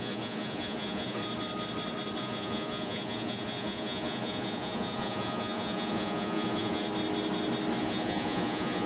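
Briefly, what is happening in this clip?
Wasino Meister V3 CNC surface grinder's wheel grinding a hardened S7 tool-steel punch: a steady grinding hiss over the machine's hum and whine.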